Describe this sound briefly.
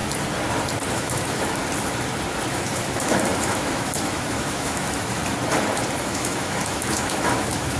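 Rain falling on standing water: a steady, dense patter of drops, with many small individual splashes ticking through it.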